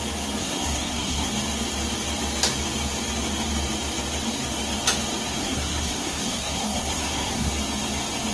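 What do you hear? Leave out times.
Coleman 533 pressurised gasoline stove burning at its burner.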